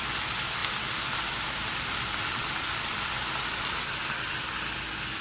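Steady sizzling of meat frying in a pan on a gas stove, while water is poured from a small pot into a pot of sautéed rice to start it cooking. A brief knock near the end.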